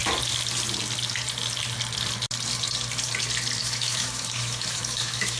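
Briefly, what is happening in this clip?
Salmon steak sizzling in oil in a frying pan, a steady high hiss.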